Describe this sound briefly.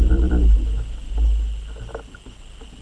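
Underwater sound picked up by a submerged camera.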